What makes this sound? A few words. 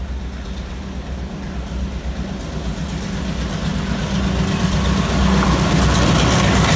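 freight train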